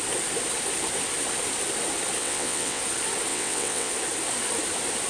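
Steady rush of a shallow river running over rocks and small rapids.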